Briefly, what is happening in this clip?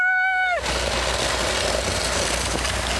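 V8 Range Rover driving steadily on a snowy road, with a constant rush of wind and road noise over the microphone above a low engine hum.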